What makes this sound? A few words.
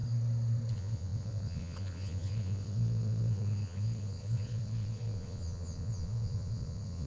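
camera shutter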